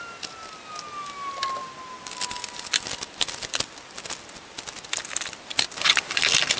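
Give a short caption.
Cardboard shipping boxes being opened by hand: packing tape ripped and crumpled kraft packing paper pulled out and handled in bursts of crackling and rustling.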